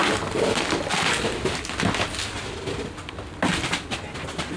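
Footsteps crunching through paper and debris littering the floor, about four steps at an uneven pace.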